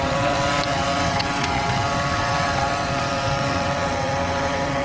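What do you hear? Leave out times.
A model airboat's O.S. Max 15LA 2.5 cc two-stroke glow engine running at speed, driving its propeller.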